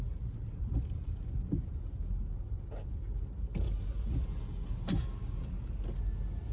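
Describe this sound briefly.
Car driving slowly on a wet road in the rain, heard from inside the cabin: a steady low rumble of engine and tyres on wet pavement.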